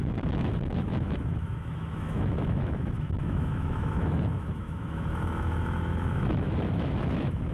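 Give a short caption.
Yamaha Sniper 150 motorcycle running steadily on the road, with heavy wind noise on the microphone.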